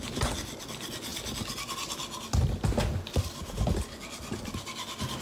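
Teeth being brushed with a manual toothbrush: faint, quick scrubbing strokes, with a few short knocks about halfway through.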